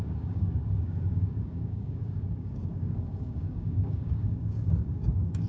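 Cabin noise of a BMW X1 on the move: a steady low rumble of road and engine noise heard from inside the car, with a couple of faint clicks about five and a half seconds in.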